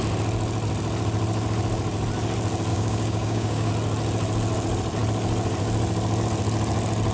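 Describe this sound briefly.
Drag-racing car engine idling loudly and steadily.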